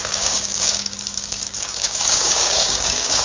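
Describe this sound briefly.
Salted napa cabbage being tossed by hand with wet kimchi seasoning paste (red pepper flakes, fish sauce, garlic).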